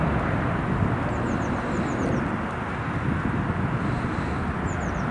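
Steady rumble of a twin-engine jet airliner passing overhead. Small birds give a few short, high chirps, a cluster about a second in and a few more near the end.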